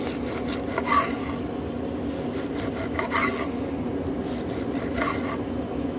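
Long knife slicing through a seared beef fillet on a wooden cutting board: four faint slicing strokes a second or so apart.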